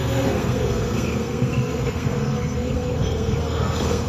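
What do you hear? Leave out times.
Many honeybees buzzing at a hive entrance, a steady, slightly wavering drone; the beekeeper says the bees are fighting in the hive.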